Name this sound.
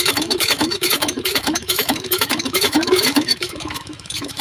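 diesel engine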